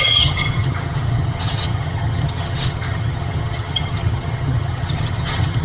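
A metal spoon clinks once against the mixing bowl just after the start, then soft handling noise as a flour tortilla is rolled around the filling, over a steady low hum.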